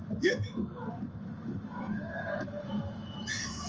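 Men's voices in a studio: a short spoken "yeah" near the start, then low, indistinct talk, with a brief hiss near the end.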